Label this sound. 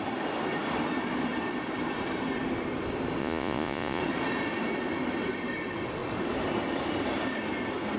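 train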